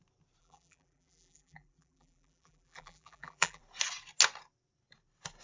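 Sharp plastic clicks and taps as a video doorbell unit is handled over its cardboard box and insert, mostly quiet at first, then a quick run of clicks about halfway through and a few more near the end.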